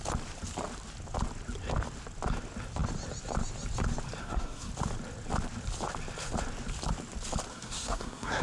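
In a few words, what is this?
footsteps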